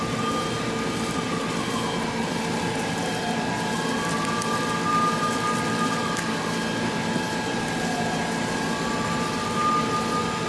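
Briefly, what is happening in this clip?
Shop machinery, a CNC machine and a laser, running.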